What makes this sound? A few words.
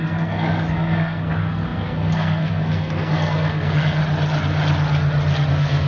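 propeller airplane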